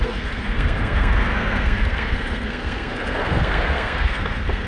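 Steady rushing noise of a Kickbike Fat Max kick scooter's tyres rolling over a gritty, snow-packed road, with wind rumbling on the microphone.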